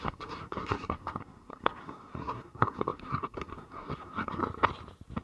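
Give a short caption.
Handling noise from a handheld camera: faint, irregular rustling with scattered sharper clicks, starting a moment in.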